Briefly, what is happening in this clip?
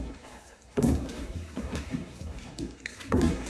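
Two Great Dane puppies play-fighting on a hardwood floor: irregular thuds and scuffles of their paws landing and scrabbling as they rear up and wrestle, with about half a dozen louder thumps.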